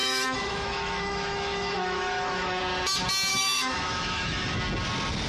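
Truck air horns sounding as a convoy of tractor units passes: a short loud blast at the start, a quieter held horn tone, then another loud blast a little over two and a half seconds in. After that the engines and tyres of the passing trucks run on.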